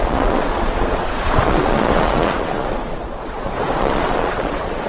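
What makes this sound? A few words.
ocean waves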